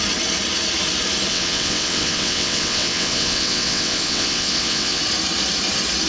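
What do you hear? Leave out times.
Steady running noise of the narrow-gauge steam train hauled by locomotive 762.209: a continuous hiss over a low mechanical hum.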